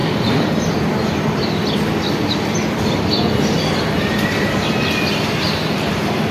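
Small birds chirping in short, scattered calls over a steady background noise.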